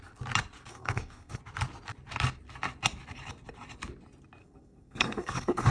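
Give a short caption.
Kitchen knife cutting through the tough rind of a pomegranate.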